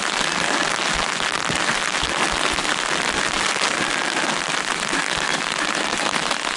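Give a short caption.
Rain falling on an open fabric umbrella overhead.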